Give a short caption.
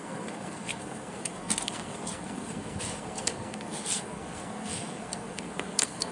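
Wooden pencils clicking and clattering against one another as they are handled and pulled from a pencil box: scattered taps.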